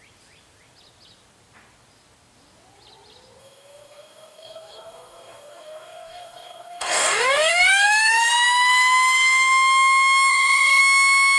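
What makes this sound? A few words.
siren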